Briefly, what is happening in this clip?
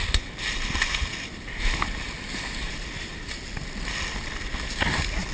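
Footsteps crunching through dry leaves and underbrush, with branches and brush scraping past and irregular sharp snaps of twigs.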